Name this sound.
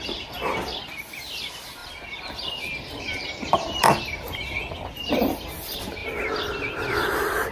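bird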